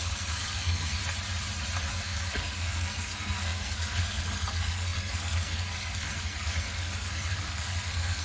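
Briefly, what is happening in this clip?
Raw chicken pieces frying in garlic oil in a wok, with a steady sizzle, over a constant low mechanical hum.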